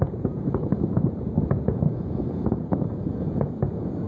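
Aerial fireworks display: an irregular run of sharp bangs and pops, several a second, over a constant low rumble.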